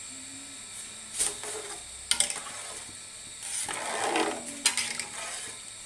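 Soaked basmati rice tipped into a pot of hot spiced water: a few sharp metal clinks, then a splashing pour about three and a half seconds in.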